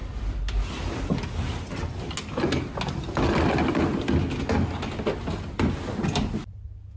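Hotel room door lock and knob clicking as the door is unlocked and opened, then the rustle of a nylon down jacket brushing past the microphone, loudest about halfway through. The sound drops away abruptly near the end, leaving only a faint hum.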